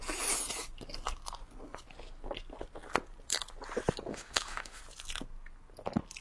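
Close-miked eating sounds: chewing and mouth noises on a soft, creamy food, with many small sharp clicks, and a spoon scooping from a plastic tub.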